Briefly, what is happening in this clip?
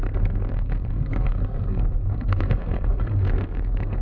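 Wind rumbling on the microphone of an action camera riding on a moving mountain bike, mixed with dense rattling and tyre noise from rolling over the road and a snowy gravel track.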